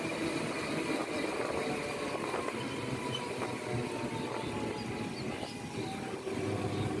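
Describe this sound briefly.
Running noise of a moving road vehicle, heard from on board: a steady engine or motor hum over a rushing noise.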